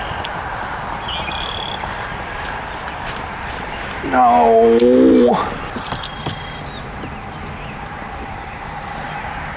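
A steady outdoor hiss, with a man's drawn-out wordless vocal sound, like a groan, lasting about a second and starting about four and a half seconds in.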